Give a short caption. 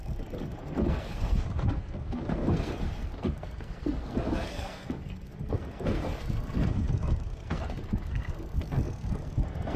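Wind buffeting the microphone on a small boat on open water: an uneven low rumble with irregular knocks and swells.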